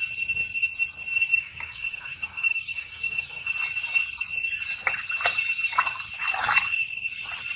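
Steady high-pitched ringing chorus of insects, several constant tones held together. A few short splashes of water from a swimming baby monkey come about five to six and a half seconds in.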